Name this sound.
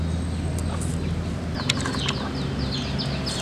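bird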